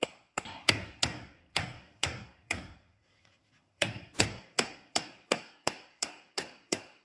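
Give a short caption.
Hand hacksaw cutting metal held in a bench vise.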